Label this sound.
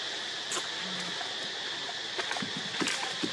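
taps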